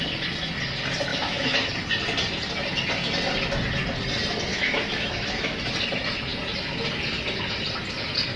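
Water running steadily from a pipe spout into the stone well basin, with a few faint drips or ticks.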